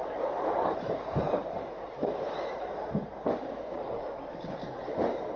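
Radio-controlled race buggies running on an indoor dirt track: a steady rumbling noise broken by about six sharp knocks.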